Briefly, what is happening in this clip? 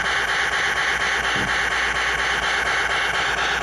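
The USA Trains Docksider G-scale locomotive's electric motor and gear drive run with a steady whir as the wheels turn.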